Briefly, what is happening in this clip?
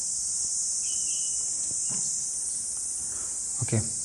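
Steady high chirring of insects, swelling and fading slowly.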